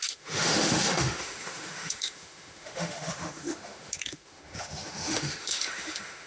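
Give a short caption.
Aerosol spray-paint can sprayed in runs of short, quick puffs, five or six at a time.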